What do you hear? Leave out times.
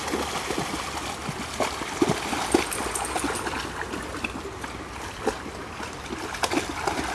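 Shallow creek water running over riffles, with dogs wading through it and making frequent small, irregular splashes and sloshes.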